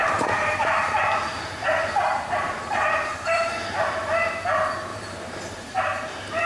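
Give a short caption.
A pack of beagles baying on a rabbit's trail, several hounds crying at once in repeated, overlapping calls.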